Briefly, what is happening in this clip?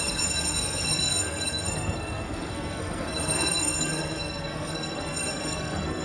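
Fiat subway train heard from its cab, running slowly on shop track.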